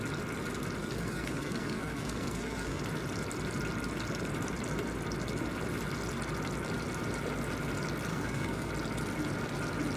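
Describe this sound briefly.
Steady rushing of water and engine drone from a boat underway at speed, with a faint steady whine on top.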